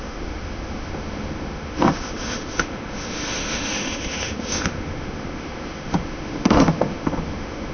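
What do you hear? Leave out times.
A screwdriver prying and scraping in the sawn seam of a plastic water-filter cartridge housing, with a few sharp cracks and knocks of the plastic.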